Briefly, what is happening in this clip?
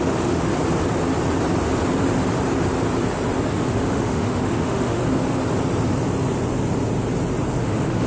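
Red ducted axial exhaust fan running.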